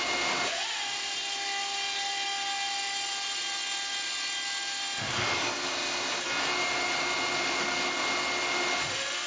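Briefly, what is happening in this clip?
Hydraulic power unit of a 50-ton four-post press, driven by a 30 hp motor, running.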